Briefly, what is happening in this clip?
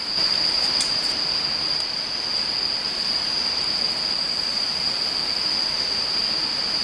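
Salted golden-eye snapper sizzling on a grill over a wood fire.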